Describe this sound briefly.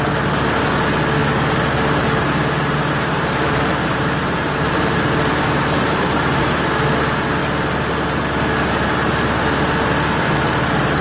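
Kubota M6040 SU tractor's four-cylinder diesel engine running steadily as the tractor drives along a field track, heard up close from the driver's platform.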